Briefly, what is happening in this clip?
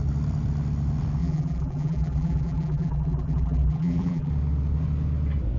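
Ford GT40's V8 engine idling loudly and steadily through its exhaust.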